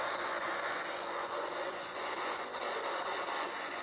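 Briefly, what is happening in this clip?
Spirit box, a radio that sweeps through the stations, hissing a steady loud static with a fast, fine chopping as it scans.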